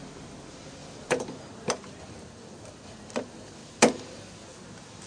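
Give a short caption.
Five short, sharp clicks and knocks from the locking fuel-tank cap of a Bajaj Pulsar NS200 as it is pushed shut and locked with its key.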